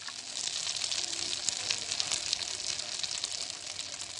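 Oil sizzling and crackling steadily around egg-coated dough balls frying in the hollows of a multi-well pan.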